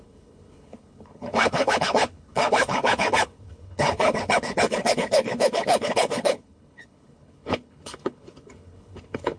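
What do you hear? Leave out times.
Hand saw cutting through a painted wooden board in quick back-and-forth strokes. The sawing comes in several spells with short pauses between them.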